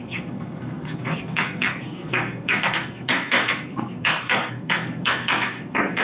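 Chalk writing on a blackboard: a run of short strokes and taps, about two or three a second, coming louder from about one and a half seconds in.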